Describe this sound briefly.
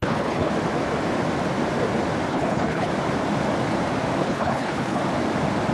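Waterfall: a steady, even rush of falling water.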